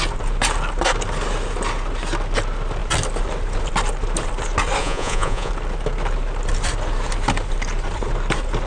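Close-miked eating sounds: chewing, and a plastic spoon scraping and tapping a foam takeout container, heard as scattered sharp clicks and scrapes at irregular intervals.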